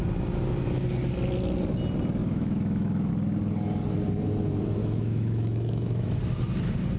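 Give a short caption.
Steady low engine rumble.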